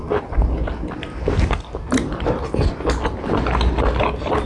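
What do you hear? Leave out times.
Eating roast chicken and lettuce leaves with the hands: repeated crunching, biting and chewing, with the meat being torn from the bird.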